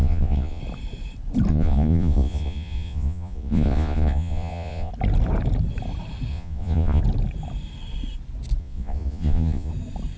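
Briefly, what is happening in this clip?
Diver breathing underwater through a regulator.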